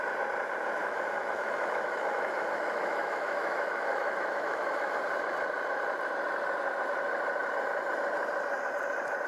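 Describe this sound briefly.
Large radio-controlled model vehicle running, a steady, even hum that holds one pitch throughout, with almost no deep rumble.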